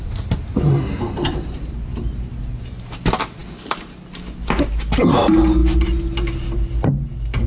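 Socket wrench clicking and knocking against the rear brake caliper as it is fitted to and worked on the caliper bolts: scattered sharp metal clicks. A steady hum starts about five and a half seconds in.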